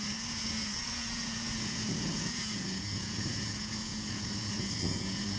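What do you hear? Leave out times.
Angle grinder with an abrasive disc cutting through the steel shackle of a laminated Master Lock padlock: a steady motor whine under a high, hissing grind of the disc on the steel.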